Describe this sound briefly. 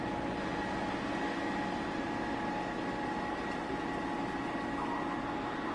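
Steady machinery drone from the passenger ro-ro ferry Suzuran close alongside as she berths: engine-room and ventilation fans humming, with several steady whining tones over a noisy rumble.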